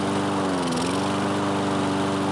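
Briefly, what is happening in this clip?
Toro Recycler mower's Kohler single-cylinder engine running just after a starting-fluid prime, surging.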